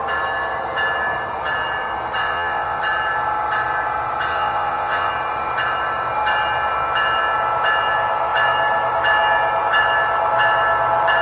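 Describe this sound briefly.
Sound decoder of model Amtrak F40PH diesel locomotives playing their diesel engine sound through the onboard speaker as the locomotives run.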